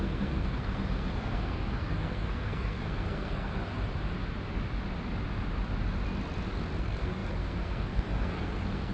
昌隆公園, Civic Boulevard - In the entrance to the park
In the entrance to the park, Traffic Sound, Facing the road
Taipei City, Taiwan, 27 June